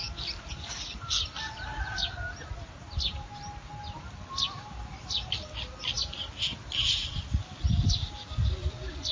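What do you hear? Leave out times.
Birds chirping in the background, with many short, high chirps and some lower wavering calls.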